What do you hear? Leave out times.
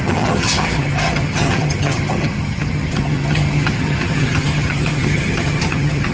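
Diesel engine of earthmoving machinery running steadily with a low drone. Scattered sharp knocks and clatters come at irregular intervals, from the digging and loading of ditch soil.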